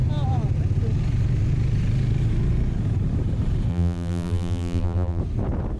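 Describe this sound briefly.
Wind buffeting the microphone on a moving motorcycle, over the low drone of the bike's engine.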